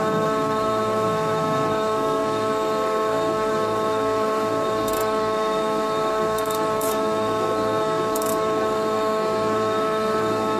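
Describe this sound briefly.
Steady hum of several constant tones from the powered-up CNC lathe standing at rest.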